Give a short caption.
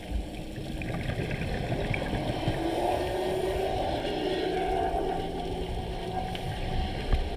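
Muffled underwater rumble heard through a GoPro camera held beneath the surface, steady and low.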